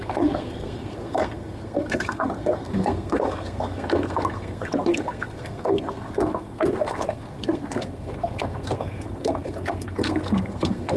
Lithuania, Dusetos, on the brewery pontoon
pontoob footbridge at the local brewery
16 May